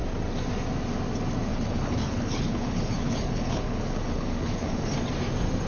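Steady engine and road noise heard inside a passenger van's cabin while driving, with short high squeaks here and there.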